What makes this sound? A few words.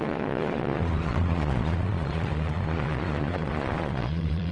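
artillery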